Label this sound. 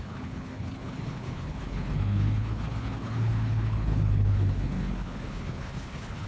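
truck engine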